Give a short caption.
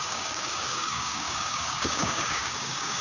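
Steady rushing background of running water. A few brief knocks and rustles of undergrowth being pushed through come over it.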